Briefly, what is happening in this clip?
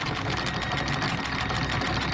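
Electric anchor windlass hauling in the anchor chain.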